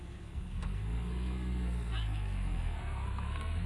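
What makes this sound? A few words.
car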